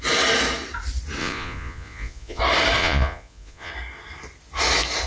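A caver breathing out hard three times, about two seconds apart, while crawling through a tight passage; the middle breath is the loudest.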